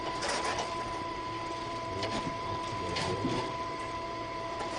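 Crinkly rustling of a cloth parcel bag being handled, in bursts about half a second in and around three seconds in, over the steady hum and high whine of the space station's ventilation fans.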